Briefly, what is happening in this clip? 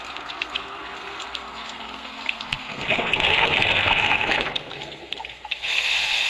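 Scuba regulator breathing picked up underwater: steady hiss with faint crackling clicks.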